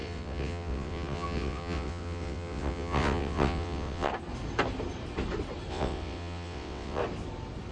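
Hiroshima Electric Railway 1900-series streetcar rolling into a stop across a track junction, with a steady low rumble of wheels on rail. A string of sharp clacks and knocks comes from the wheels crossing points and rail joints, densest from about two and a half to four and a half seconds in and tailing off near the end.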